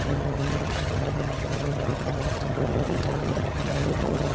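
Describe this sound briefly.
Wind buffeting the microphone over choppy water, with the rush of water and waves around a small boat.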